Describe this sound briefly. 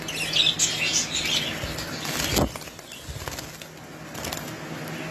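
A flock of caged budgerigars chattering in many quick, high chirps, with wings flapping as they scramble about the cage wire.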